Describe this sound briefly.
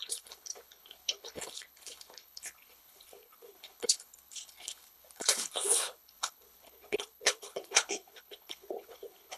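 Close-miked eating of a roasted pork knuckle (Schweinshaxe): bites into the crisp, chewy skin and wet, sticky chewing and smacking, with a few louder crackling bites.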